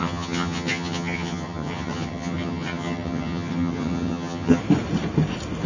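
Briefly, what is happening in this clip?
Doberman panting as it trots.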